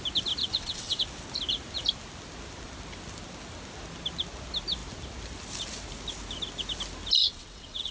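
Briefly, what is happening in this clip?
Six-day-old chicks peeping: faint, rapid runs of short high chirps.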